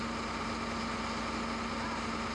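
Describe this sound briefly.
Heavy diesel engine running steadily, with a steady droning tone, as the truck-mounted crane hoists a mini dump truck.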